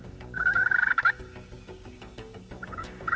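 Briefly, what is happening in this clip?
Eastern wild turkeys gobbling again and again, with runs of quick, evenly spaced yelping notes.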